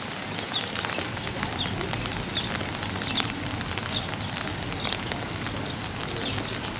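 Outdoor ambience in light rain: a steady hiss with scattered crackling ticks, and short high chirps, like a small bird's, repeating about once a second.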